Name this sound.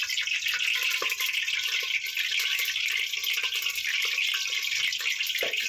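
sizzling oil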